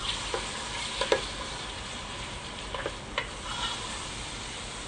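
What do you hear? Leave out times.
Chicken pieces and vegetables frying in oil in a pot, a steady sizzle, while a wooden spatula stirs them, with scattered short knocks against the pot.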